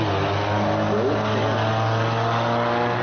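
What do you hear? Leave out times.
Engines of several compact tuner-class race cars running at speed around a short oval track, their pitches overlapping and shifting up and down.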